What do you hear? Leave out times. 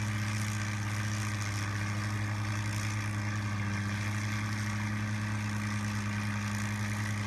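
Antique farm tractor engine idling steadily, a deep even hum that holds the same pitch and loudness throughout.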